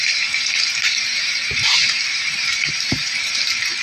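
Onions, green chilies and curry leaves frying in oil in a wok: a soft, steady sizzle with a few scattered crackles.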